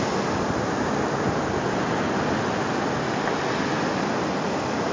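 Ocean surf washing steadily: an even rushing noise that neither breaks nor changes.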